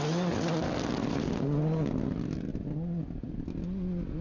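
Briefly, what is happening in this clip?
Rally cars driven flat out one after another on a gravel stage.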